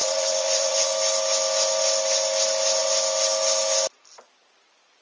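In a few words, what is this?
lathe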